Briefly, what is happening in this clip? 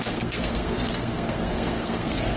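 A small clear plastic packet being handled and opened: a few sharp crinkles and clicks.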